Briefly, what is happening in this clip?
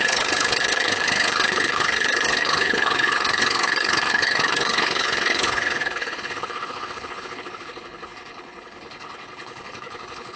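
Outrigger fishing boat's inboard engine running steadily under way.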